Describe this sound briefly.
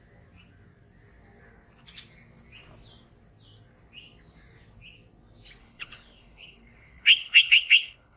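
Red-vented bulbuls calling with short, high chirps.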